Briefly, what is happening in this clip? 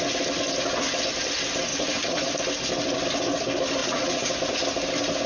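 Bacon sizzling in a cast iron frying pan: a steady hiss with scattered small crackles and pops, over a steady low hum.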